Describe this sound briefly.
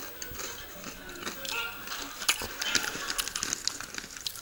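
A man gasping and spluttering without words, his mouth burning from Tabasco, in sitcom audio heard through a TV's speaker. Sharp crackles and clicks run all through it.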